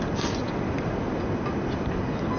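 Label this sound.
cat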